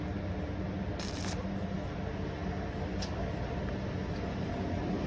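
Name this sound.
welding arc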